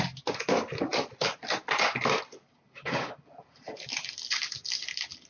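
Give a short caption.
Trading card boxes and packs being handled and opened: a few scattered taps and clicks.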